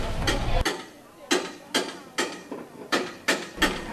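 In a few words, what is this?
clock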